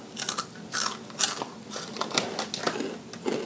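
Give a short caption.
Flamin' Hot Cheetos being bitten and chewed with the mouth closed.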